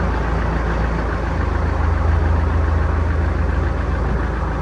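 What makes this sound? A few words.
vehicle engine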